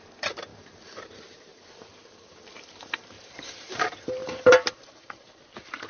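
Irregular snaps, clicks and knocks from twigs handled and burning on an open wood fire, with the loudest cluster about four to five seconds in.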